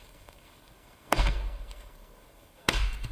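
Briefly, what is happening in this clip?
Axe chopping into a fallen log.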